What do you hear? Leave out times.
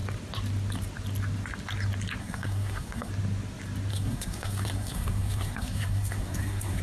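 A kitten chewing and biting raw minced meat from a bowl: faint, irregular wet clicks and smacks of its jaws, over a steady low hum.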